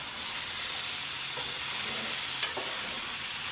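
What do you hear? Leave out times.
Sliced snake gourd, onion and tomato sizzling in an oiled wok as they are stir-fried with a metal spoon. A steady hiss runs under a few sharp knocks of the spoon against the pan.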